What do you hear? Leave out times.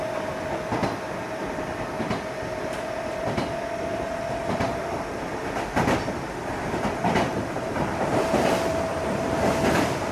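Odakyu 8000 series electric train car 8109, with field-chopper control, running on jointed rail.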